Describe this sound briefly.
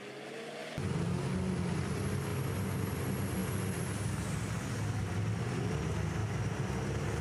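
Mud trucks' engines revving, their pitch rising and falling.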